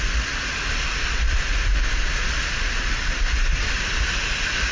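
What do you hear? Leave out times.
Waterfall rushing steadily into a canyon pool, close to the camera, with low rumbles and a few sharp knocks from the climber's gear and camera during the rappel.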